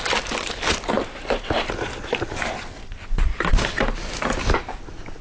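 Packaging crinkling and rustling as wallets are handled and the next one is taken out of the box, with scattered light clicks and one dull thump about three and a half seconds in.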